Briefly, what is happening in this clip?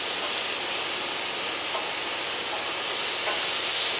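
LMS Stanier 8F steam locomotive 48151 passing with a train of coaches.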